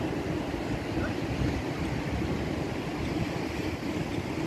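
Ocean surf breaking, with wind buffeting the microphone: a steady, uneven low rumble.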